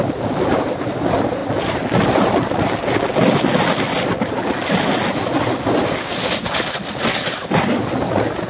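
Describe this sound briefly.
Wind rushing over the microphone while riding a mountain bike along a paved road: a steady, loud rumbling hiss that swells and dips unevenly, with no other distinct event standing out.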